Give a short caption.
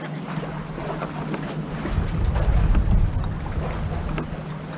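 Water rushing past the hulls of a Corsair F-27 trimaran under sail, with wind buffeting the microphone.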